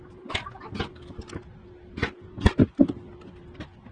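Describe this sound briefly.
MDF panels being fastened and fitted into a box frame: a run of short, sharp clicks and knocks.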